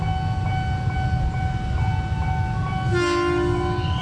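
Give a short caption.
KRL Commuter Line electric train rolling slowly into the station with a steady low rumble.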